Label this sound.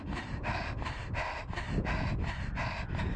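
runner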